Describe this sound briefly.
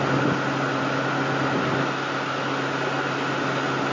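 Procession of tow trucks and pickups driving slowly past: engines running and tyre noise.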